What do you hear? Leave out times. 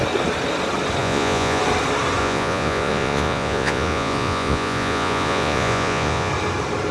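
John Deere 8RX 410 tractor's diesel engine running steadily at idle.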